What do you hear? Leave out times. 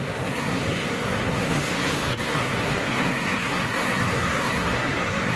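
Valtra T203 tractor's diesel engine running under load, driving a Krone Big Pack 1270 large square baler as it picks up and presses silage: a steady mechanical drone.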